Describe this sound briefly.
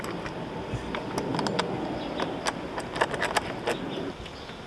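Camera handling noise: rubbing and many irregular clicks as the camera is moved about by hand, over a steady background hum.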